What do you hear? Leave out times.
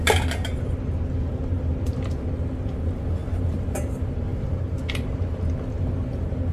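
Kitchen clatter.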